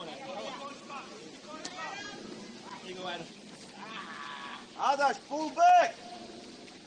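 Scattered calls and shouts from players and sideline spectators during a youth soccer match, with two loud, high-pitched shouts about four and a half and five and a half seconds in.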